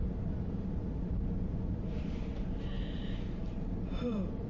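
A woman yawning: a long breathy intake and release of breath about two seconds in, ending in a short falling voiced sound, over a steady low rumble in the car.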